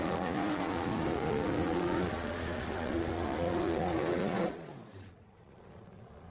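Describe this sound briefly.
Pro Mod drag car's V8 engine running loud and rough.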